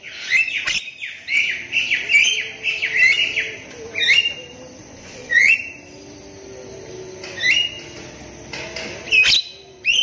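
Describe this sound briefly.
Javan myna singing: a fast, varied string of sharp clicks, short chirps and rising whistles.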